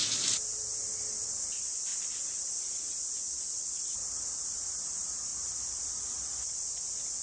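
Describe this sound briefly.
A door latch clicks.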